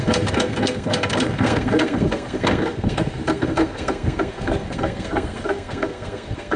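Centrifugal honey extractor spinning its frame basket inside a stainless steel drum: a rhythmic mechanical clicking that gradually slows, with one louder knock about two and a half seconds in.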